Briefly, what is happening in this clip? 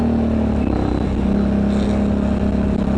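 ATV engine pulling away.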